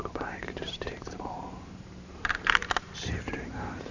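Hushed whispering voices, with a short cluster of sharp clicks a little past halfway.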